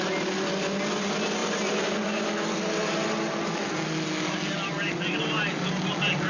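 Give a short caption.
A pack of mini stock race cars' four-cylinder engines running hard on a dirt oval, the combined engine note rising and falling in pitch as the cars run down the straights and back off for the turns.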